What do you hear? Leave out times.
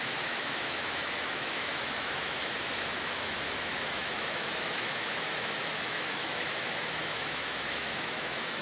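Steady rain outside, heard from indoors as an even hiss.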